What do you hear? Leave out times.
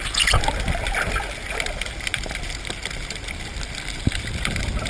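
Water noise picked up by a GoPro underwater in its housing.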